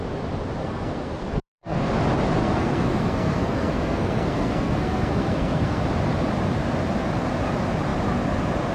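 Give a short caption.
Ocean surf washing steadily.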